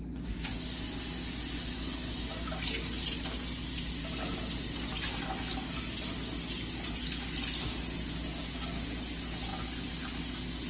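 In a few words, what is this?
water tap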